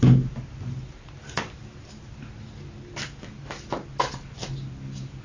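Tarot cards handled and shuffled by hand: one sharp tap of the deck just after the start, then scattered soft clicks and flicks of cards.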